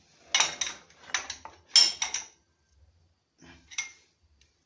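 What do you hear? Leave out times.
Metal wrenches clinking and scraping against a toilet's shut-off valve and supply pipe fitting as it is tightened by hand.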